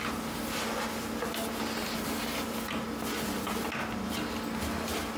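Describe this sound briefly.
Cotton gauze towel rustling as it is smoothed and patted flat on a cabinet shelf, with scattered light taps and knocks. A steady low hum runs underneath.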